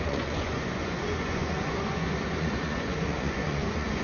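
Steady low rumble of a city bus heard from inside its cabin, with a single sharp knock about four seconds in.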